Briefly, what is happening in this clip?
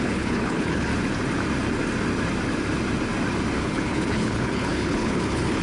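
Pan of tofu simmering in broth on an induction cooktop.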